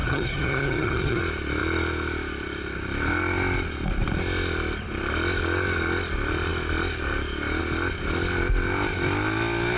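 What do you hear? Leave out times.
Dirt bike engine running as the bike rides a rough trail.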